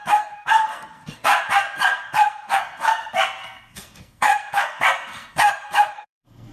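Small dog barking in a rapid series of high yaps, about three a second, with a brief pause near the middle, stopping shortly before the end.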